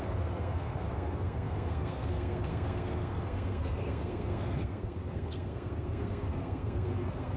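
Steady low mechanical rumble with a faint hum above it.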